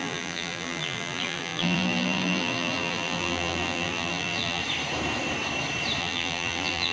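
Forest ambience: insects droning steadily at a high pitch while birds call with short, quick chirps, which come more often near the end.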